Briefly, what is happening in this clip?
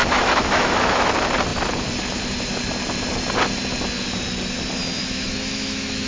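A camera drone's electric motors and propellers humming steadily, with a thin high whine above, while wind rushes over the onboard microphone.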